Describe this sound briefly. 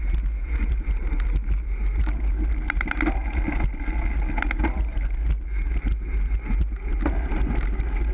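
Wind buffeting the microphone of a handlebar-mounted camera on a road bike ridden fast, with steady tyre noise on concrete and a few sharp clicks and rattles from the bike.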